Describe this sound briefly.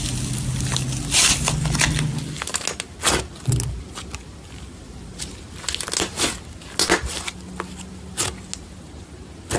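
Hands kneading, squeezing and pulling apart slime: irregular sticky pops, clicks and crackles with a tearing, crinkly sound as the fluffy slime is stretched.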